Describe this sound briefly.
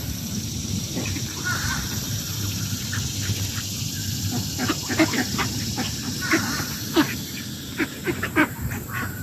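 Flock of mallards and American black ducks feeding on scattered corn.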